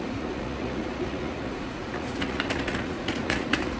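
Plastic spice jars being handled and a salt jar's lid taken off: a series of light clicks and taps from about two seconds in, over a steady low hum.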